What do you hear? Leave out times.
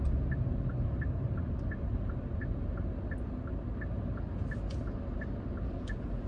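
Car cabin noise while driving slowly: a steady low rumble of the engine and tyres.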